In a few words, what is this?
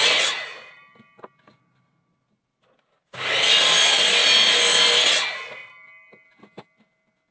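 miter saw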